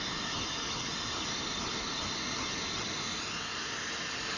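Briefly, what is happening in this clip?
High-velocity dog grooming dryer blowing air steadily through its hose.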